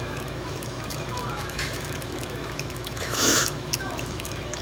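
Small primates, an owl monkey and a ring-tailed lemur, chewing banana pieces: faint wet clicks and smacks. About three and a half seconds in comes one short breathy rush of noise.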